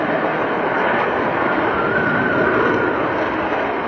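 Jet noise from an F-22 Raptor's twin Pratt & Whitney F119 turbofans as it flies past, a steady rushing rumble with a faint whine in the middle.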